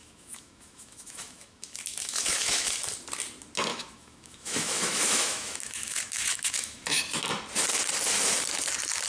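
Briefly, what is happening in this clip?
Wrapper of a Tim Hortons hockey card pack crinkling and tearing as it is handled and ripped open.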